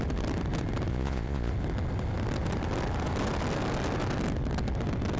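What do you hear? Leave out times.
Moto Morini motorcycle engine running steadily under way, mixed with wind rushing over the camera microphone.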